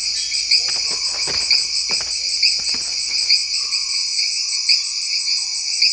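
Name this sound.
insects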